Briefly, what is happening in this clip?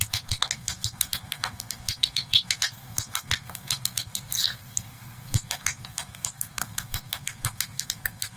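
Knockoff Lego plastic bricks being snapped and pressed together by hand: quick runs of sharp plastic clicks.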